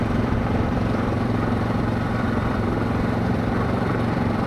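ATV engine running at a steady, unchanging speed while riding, a constant low drone with tyre and wind noise under it.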